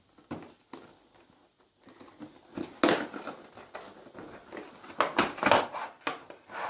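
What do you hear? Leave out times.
Clear plastic blister packaging of a boxed doll being pried and pulled off its cardboard backing by hand: irregular crackling and crinkling with several sharper snaps of the plastic.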